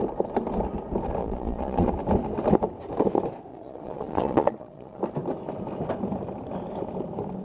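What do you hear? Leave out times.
Toboggan cart running on a steel track: a continuous rattling rumble of the cart in the metal trough, studded with small clacks and a few harder knocks.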